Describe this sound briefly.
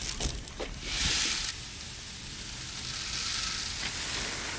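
Freshly fried puffed rice being shaken back and forth in a large wooden-framed sieve tray, the grains rattling and hissing across the screen in a fast, even rhythm.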